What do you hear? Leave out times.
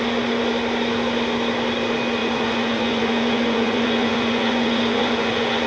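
Airliner engines running steadily.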